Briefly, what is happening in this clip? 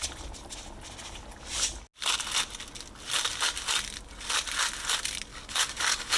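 Kitchen scissors snipping a sheet of dried laver (gim).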